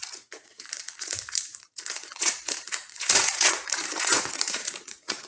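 Foil wrapper of a 2020 Panini Contenders Baseball card pack crinkling as it is torn open by hand, loudest a little past halfway.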